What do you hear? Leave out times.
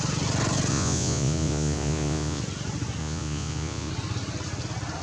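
Motor vehicles passing on a nearby road.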